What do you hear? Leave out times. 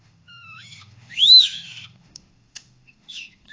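Indian ringneck parakeet making soft chirps and chatter.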